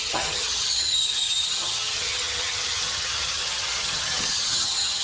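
Steady mechanical whirring hiss of a power tool or small motor running, with a faint wavering whine.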